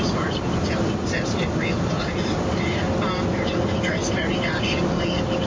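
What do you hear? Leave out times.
Steady road and tyre noise inside a 2011 VW Tiguan SEL cabin at highway speed, from 18-inch wheels on 50-series tyres, which the owner blames for a noisy ride.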